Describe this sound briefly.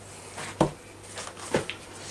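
Scattered light knocks and clicks of small objects being handled and set down on a table, about seven in all.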